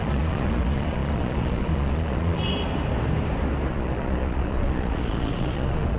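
City street traffic noise: a steady wash of passing vehicles, with a low engine hum fading out early on. A short high-pitched tone sounds about two seconds in.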